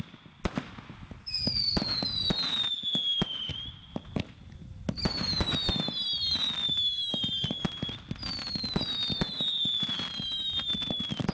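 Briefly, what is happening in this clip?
Fireworks barrage.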